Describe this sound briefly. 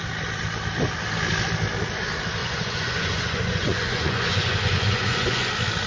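New Holland T8020 tractor's diesel engine running steadily as it pulls a loaded silage wagon past.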